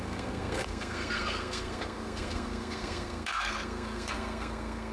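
A few sharp knocks of a knife on a wooden cutting board and a pot on a camp gas stove, the loudest about three and a half seconds in, over the steady hum of a small portable generator's engine.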